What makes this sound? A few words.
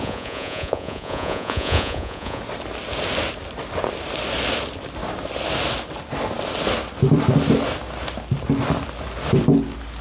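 plastic packaging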